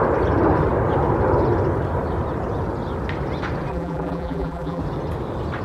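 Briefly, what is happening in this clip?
An airplane passing overhead.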